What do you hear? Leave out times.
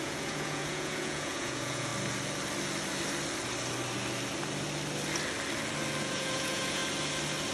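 Marinated slices of beef and pork sizzling on a hot ridged grill pan: a steady hiss with a few sharp pops and spits.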